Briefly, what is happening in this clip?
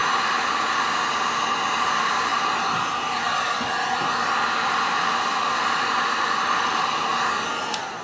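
Handheld heat gun running with a steady whir, blowing hot air over freshly poured epoxy resin to spread the white resin into lacing.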